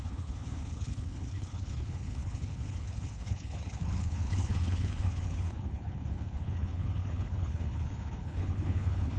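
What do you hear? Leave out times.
Tuk-tuk's small engine running with a steady low drone, mixed with surrounding city traffic of motorbikes and cars, heard from inside the passenger cabin.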